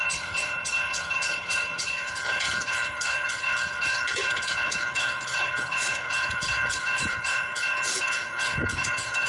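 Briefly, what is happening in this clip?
Railroad crossing warning bell ringing steadily as the crossing stays activated, a malfunction put down to a burned-out coil in its hold clear device.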